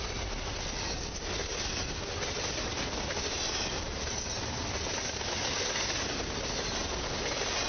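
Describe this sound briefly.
Double-stack intermodal container well cars rolling past on the rails: a steady, loud rumble of steel wheels with a repeating clickety-clack as the wheels cross the rail joints.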